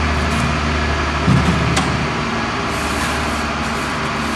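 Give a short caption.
Heavy diesel truck engine running at low speed, a steady low rumble that swells and eases as the truck moves.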